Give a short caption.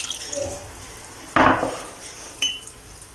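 A metal spoon clinking against a ceramic bowl, several separate sharp clinks, as soft pitted dates are broken up and stirred.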